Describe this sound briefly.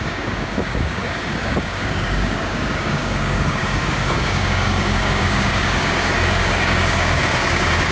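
Southend Pier Railway train running in along the pier track, its steady rumble growing louder as it draws alongside.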